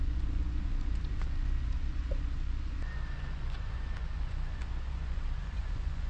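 Lada Niva driving, a steady low engine and road rumble that eases slightly about three seconds in.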